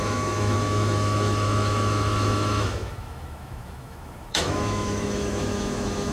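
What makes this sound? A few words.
electric motor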